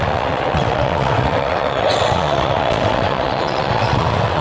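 Echoing gymnasium noise during an indoor ball game: a ball bouncing and thudding with scattered knocks, short high squeaks and a continuous wash of background hall noise.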